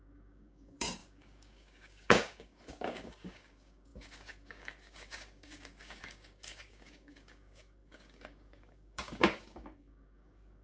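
Kitchen handling sounds: a metal spoon scraping and tapping as vegetable filling is spooned onto pie pastry, and a plastic pie press being closed, squeezed and opened. Sharp clacks about a half and one and a half seconds in and again near the end, with a run of small clicks and scrapes between.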